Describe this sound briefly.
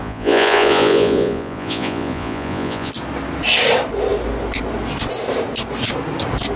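Small magnetic balls snapping into place against each other: irregular sharp clicks, often in quick runs of two to four.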